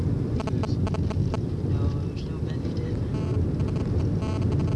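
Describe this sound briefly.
Steady road and engine rumble heard inside the cabin of a moving car.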